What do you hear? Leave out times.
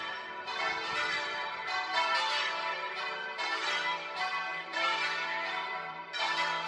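Church tower bells ringing a festive peal.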